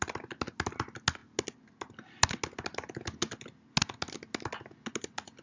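Typing on a computer keyboard: a steady run of irregular key clicks, with a couple of louder strokes about two and three and a half seconds in.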